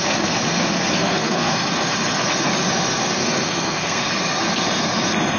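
Steady hiss of escaping steam from the narrow-gauge steam locomotive Palmerston, an 1864 George England saddle tank.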